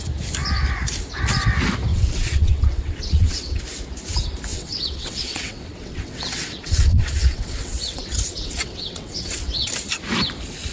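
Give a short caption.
Crows cawing.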